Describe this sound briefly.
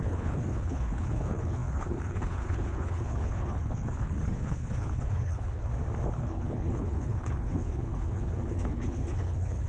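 Ford Crown Victoria's V8 engine at race pace, heard from inside the stripped cockpit: a loud, steady low rumble whose note rises and falls through the turns, with wind noise over it.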